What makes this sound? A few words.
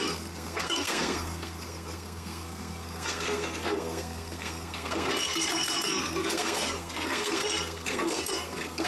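hydraulic breaker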